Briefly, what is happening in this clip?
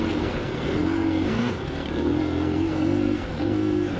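A vehicle's engine running under way, its note rising and falling with the throttle over steady road noise.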